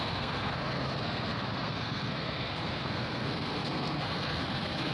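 Steady rush of wind on the microphone mixed with road and traffic noise from moving along the road.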